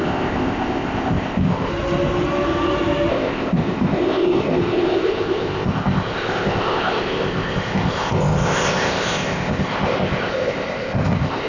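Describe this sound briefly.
JR West 207 series electric commuter train pulling away and accelerating: the whine of its inverter-driven traction motors climbs steadily in pitch, over a rolling rumble with repeated clacks of the wheels over rail joints.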